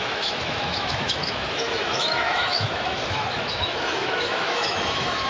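Basketball arena ambience: a steady crowd murmur, with a ball being dribbled on a hardwood court and short high sneaker squeaks scattered through.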